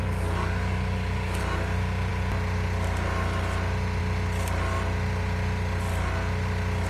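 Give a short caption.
Electric arc welding on a kei truck's broken steel frame: a steady, rapid crackling buzz from the arc over a constant low hum.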